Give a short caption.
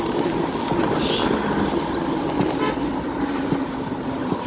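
Steady engine drone and tyre noise of a moving road vehicle on a wet road, heard from inside the vehicle.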